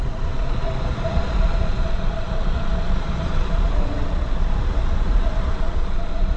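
Cabin noise of a four-wheel-drive Jeep on the move: a steady low rumble of engine and tyres, with a faint humming tone above it.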